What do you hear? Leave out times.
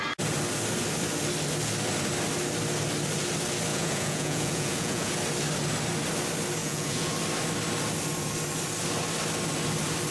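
Steady din of a plastic-jug production line running: conveyors and plant machinery, a constant hum under a dense hiss.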